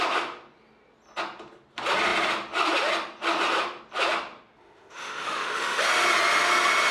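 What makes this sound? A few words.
drill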